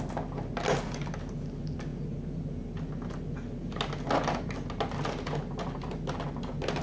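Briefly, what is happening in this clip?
3D puzzle model pieces being handled, pressed and slotted together.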